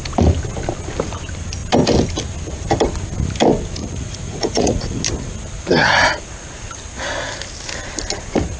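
Hollow knocks and clunks on a plastic kayak hull as a bass is landed by hand, with a brief splash about six seconds in as the fish comes up out of the water.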